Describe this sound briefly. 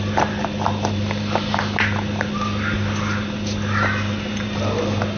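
Boiled potato strips being tossed in flour by hand on a steel plate: scattered light clicks and taps of fingers and potato against the metal, over a steady low hum.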